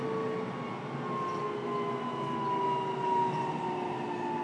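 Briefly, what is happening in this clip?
Running sound inside a JR Kyushu 303 series motor car: the traction motors' whine falls steadily in pitch as the train slows under braking, over the rumble of wheels on rail.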